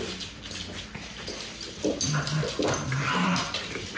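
Small dogs at play, giving a few short whines and grumbles, mostly in the second half.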